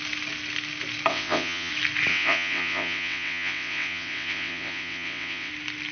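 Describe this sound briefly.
Chopped onions, green chillies, curry leaves and ginger-garlic paste sizzling in hot oil in a non-stick pan, with scattered clicks and scrapes from a wooden spatula stirring them. A steady low hum runs underneath.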